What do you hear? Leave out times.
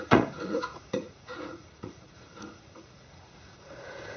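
Rubbing and scraping with scattered short knocks as a baby crawls on a hard tiled floor under a wooden table.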